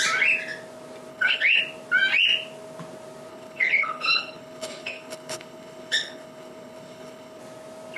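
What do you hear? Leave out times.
Cockatiel singing.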